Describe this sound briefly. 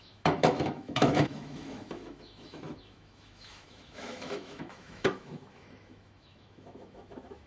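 Handling a plastic jug and pipe: irregular sharp clicks and knocks mixed with short scraping and rubbing as the jug is cut with scissors and a plastic pipe is pushed and fitted into it.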